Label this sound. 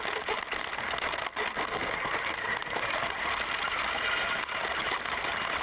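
RC truck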